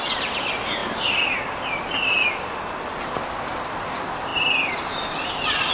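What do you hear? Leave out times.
Small birds chirping outdoors.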